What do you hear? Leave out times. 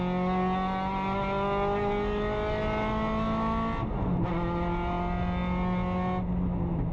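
Mazda Miata race car's four-cylinder engine heard from inside the stripped cockpit under hard acceleration. Its pitch climbs in long rises broken by sudden drops at each gear change.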